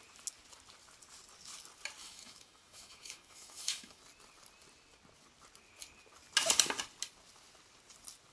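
Lionhead rabbit chewing and rustling fresh grass: faint, scattered crisp crunches, with a louder burst of crunching about two-thirds of the way through.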